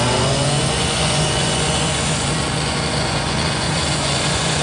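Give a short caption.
Small engine of a rescue cutting tool running at high, steady speed as crews cut into a railway coach body.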